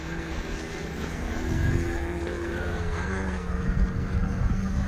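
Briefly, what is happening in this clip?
Radio-controlled model aerobatic airplane's engine and propeller running in flight.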